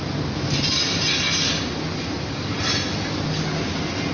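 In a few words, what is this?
bread peel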